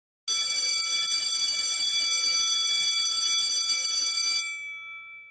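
Standard Electric Time Co. electric school bell ringing steadily with a metallic rattle for about four seconds, starting about half a second in. It then cuts off, and its ring dies away over the last second.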